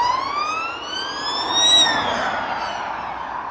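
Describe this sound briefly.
Emergency-vehicle siren played as an example of the Doppler effect.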